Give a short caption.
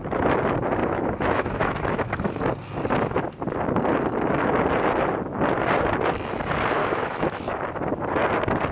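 Wind buffeting the microphone in uneven gusts over a steady rushing noise, on a fishing boat at sea.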